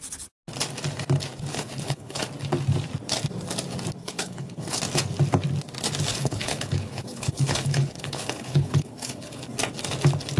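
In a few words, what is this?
gym chalk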